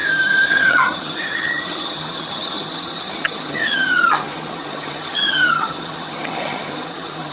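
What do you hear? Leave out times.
Young kittens meowing in high, thin cries that fall in pitch.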